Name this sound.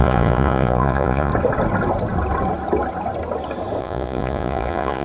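scuba bubbles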